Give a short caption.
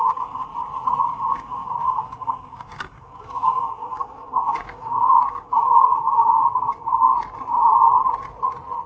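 Road bike descending at speed.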